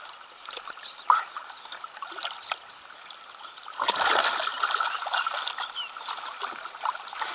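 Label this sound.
fish splashing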